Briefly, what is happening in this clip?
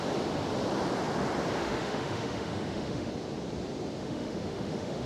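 Sea surf breaking and washing up a sandy beach: a continuous rush of water that swells several times as waves break.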